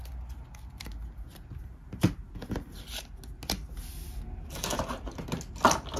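A stack of game cards being handled, rustling against each other, with a few sharp light taps and a denser patch of rustling as the cards are set down on a wooden table near the end.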